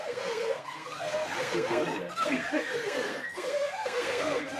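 People laughing, with talk mixed in.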